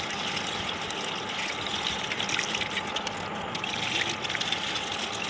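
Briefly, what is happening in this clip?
Water trickling and running steadily, with small splashes and ticks throughout.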